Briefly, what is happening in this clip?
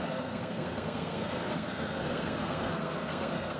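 Blower-fed waste-oil burner, built from a fire extinguisher bottle, burning at full output: a steady rush of flame and blower air.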